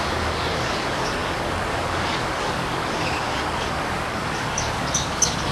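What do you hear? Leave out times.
Outdoor ambience: a steady low rumble of wind on the microphone.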